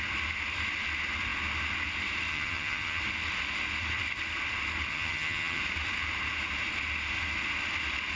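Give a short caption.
Steady rush of wind over the microphone mixed with tyre noise on asphalt from a moving vehicle, even and unchanging, with a low rumble underneath.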